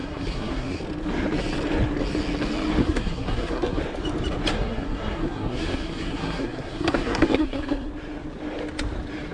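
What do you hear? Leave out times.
Mountain bike riding over a dirt trail: continuous tyre rumble with the bike rattling and clacking sharply over bumps and small rocks, and a steady hum running underneath.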